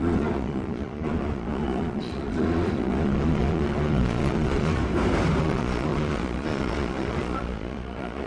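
Yokohama Municipal Subway 4000 series train running through a tunnel, heard from inside the car: a steady rumble of wheels on rails. It grows loudest in the middle and eases off near the end.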